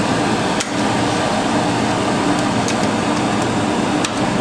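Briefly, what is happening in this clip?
Steady hum and hiss of projection-booth machinery, with a few sharp clicks as 35mm film is threaded by hand through the projector's sprockets and rollers and their guides are snapped shut.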